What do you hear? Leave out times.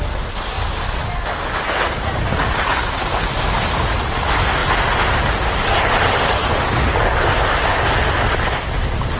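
Wind buffeting the microphone with a heavy low rumble.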